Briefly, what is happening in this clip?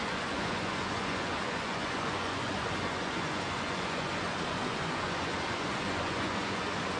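Mountain headwater stream rushing over rocks and small rapids: a steady, unbroken rush of water.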